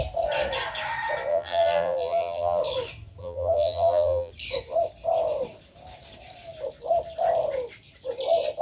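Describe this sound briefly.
Several doves cooing over and over.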